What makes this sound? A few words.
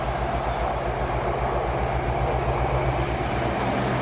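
freight train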